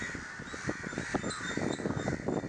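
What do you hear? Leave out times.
Crows cawing harshly and continually, the calls overlapping without a break, over an irregular low rumble.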